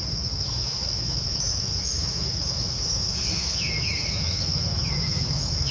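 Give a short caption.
Steady high-pitched drone of insects in forest.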